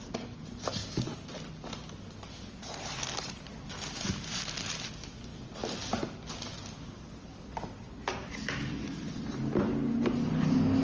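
Paper sheets rustling and crinkling as a stack of paintings in thin interleaving paper is handled and set into a cardboard box, with small scattered taps.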